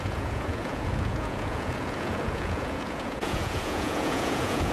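Flooded Geul river rushing fast through a walled channel, a steady noise of churning water. About three and a half seconds in it cuts to a louder, hissier rush.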